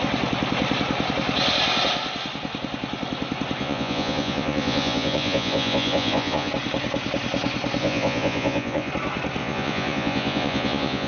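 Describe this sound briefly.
Engine-driven circular saw bench running with a steady fast beat while its large blade rips a soft kapok log lengthwise.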